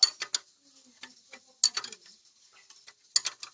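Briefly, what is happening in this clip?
Irregular sharp clicks and light knocks from the metal tiller blades of a tractor rotavator being gripped and moved by hand, mixed with close handling noise.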